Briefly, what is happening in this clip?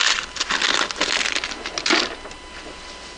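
Clear plastic fishhook packet being crinkled and torn open by hand: a run of faint crackly rustles.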